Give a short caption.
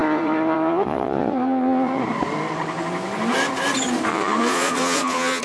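Drag-racing cars accelerating hard at full throttle, the engine pitch climbing through each gear and dropping back at each upshift, several times over.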